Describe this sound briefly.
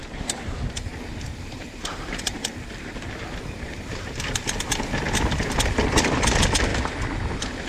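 Mountain bike descending a rough dirt trail: tyres rumbling over the ground.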